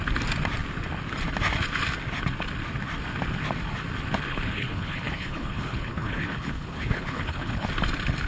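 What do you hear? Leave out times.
Mountain bike, a 2012 Specialized SX Trail, riding down a dirt singletrack: tyres rolling over dirt and rocks, and the bike rattling with scattered sharp clicks over bumps, under a steady rush of wind on the microphone.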